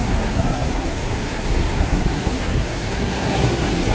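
Ocean surf breaking and washing up a sandy beach: a steady, even rush with no separate crashes standing out, and wind buffeting the microphone.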